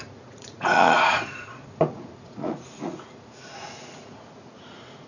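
A man's loud breathy 'ahh' exhale after a swig from a glass bottle, about a second in, followed by a sharp knock about two seconds in as the bottle is set down, and a few soft mouth and breathing sounds.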